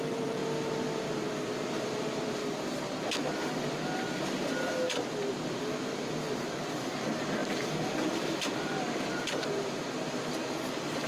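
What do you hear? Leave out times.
Car crusher's lid bearing down on a sedan over steady diesel engine noise, the car's metal creaking and squealing as it is flattened.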